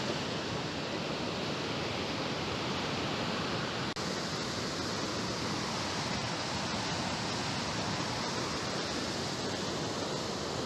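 Rain-swollen stream in flood, rushing and churning over rocks in a steady torrent, with one momentary break about four seconds in.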